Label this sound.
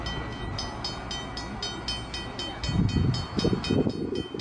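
crossing bell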